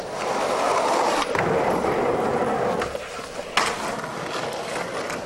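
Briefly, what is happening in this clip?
Skateboard wheels rolling on pavement, a continuous rumble that swells and fades, with a few sharp clacks of the board.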